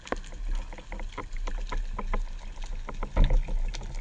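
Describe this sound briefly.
Underwater water noise on a diving camera's microphone.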